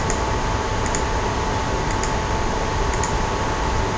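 A few faint computer mouse clicks, scattered and irregular, as frame-delay menu items are selected, over quiet room tone with a faint steady hum.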